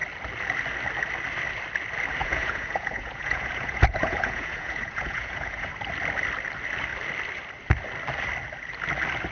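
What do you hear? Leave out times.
Water rushing and splashing at the bow of a kayak under way, heard close at the waterline.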